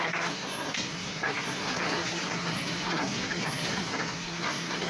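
Irregular clicking and rattling from a mechanical ball-drop game, small balls bouncing down through rows of metal pins, over a steady machine hum.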